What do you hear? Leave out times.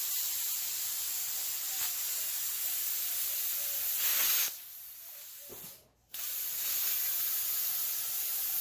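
Wire-feed welder arc hissing and crackling as a bead is run on the steel grill barrel.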